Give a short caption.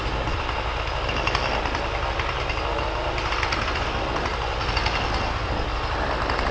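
An engine running steadily, heard as a low, evenly pulsing rumble with a hiss above it.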